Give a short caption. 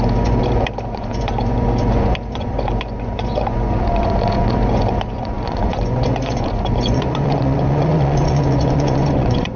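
1948 Willys CJ2A's four-cylinder flathead engine pulling at low speed in a crawl over rock.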